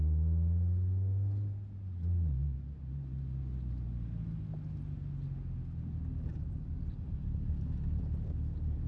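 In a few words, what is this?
car engine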